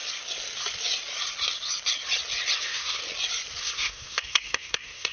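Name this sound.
frying paste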